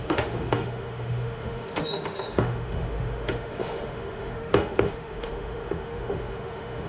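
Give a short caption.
Spatula knocking and scraping in a nonstick frying pan while stirring shallots and onions frying in oil, with irregular sharp taps.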